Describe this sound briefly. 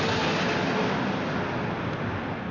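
Wide-body twin-jet airliners on final approach passing low overhead, one after another: loud jet engine noise with a high whining fan tone. The sound breaks into four separate passes, each cutting off abruptly.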